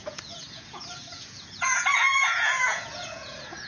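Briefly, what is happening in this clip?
Backyard chickens.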